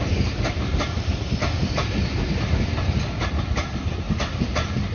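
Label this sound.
train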